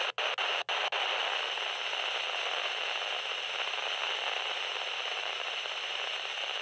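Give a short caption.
Steady hiss of radio static, like an untuned receiver.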